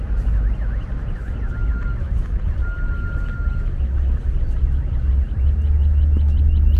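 Street traffic on a wide city avenue: cars driving past on wet, slushy road with a steady low rumble. A quick run of high chirps, about four or five a second, starts near the end.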